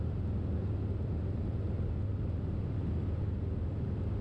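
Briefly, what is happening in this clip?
Harley-Davidson Softail Slim's Milwaukee-Eight V-twin engine running steadily at highway cruising speed, with wind noise rushing over the microphone.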